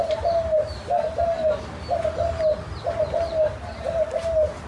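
A caged decoy dove cooing: short two- and three-note coos repeated in phrases about once a second. Small birds chirp faintly in the background.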